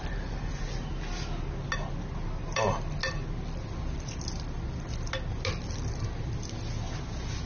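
A plastic spoon spreading and pressing shredded chicken filling in a glass baking dish: soft moist scraping with a handful of sharp clicks of the spoon against the glass, the loudest about two and a half seconds in.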